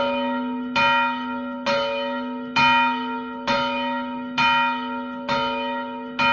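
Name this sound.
church bell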